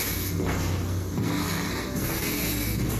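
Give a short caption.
Rubbing and rustling handling noise from a handheld camera carried through an empty room.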